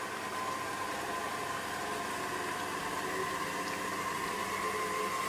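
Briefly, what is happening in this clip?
An electric mixer beating cream cheese, mascarpone and ricotta together in a bowl.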